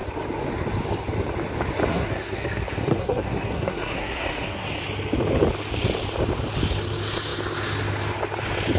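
Farm tractor engine running steadily at a distance, a constant low hum, with wind buffeting the microphone.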